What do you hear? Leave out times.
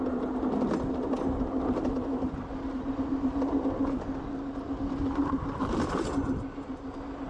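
Juiced Scrambler electric bike ridden at speed.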